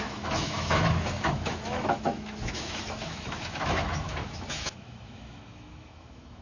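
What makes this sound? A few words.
refuse truck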